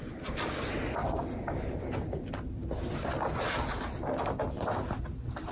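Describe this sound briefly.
Pages of a large picture book being turned and handled.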